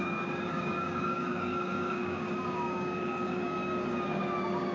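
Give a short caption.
Fire engine siren heard from inside the cab.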